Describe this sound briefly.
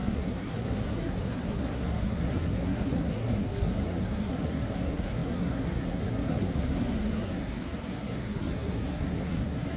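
Choppy sea surf washing and breaking along a seawall in a steady continuous rush, with wind buffeting the microphone and adding a low rumble.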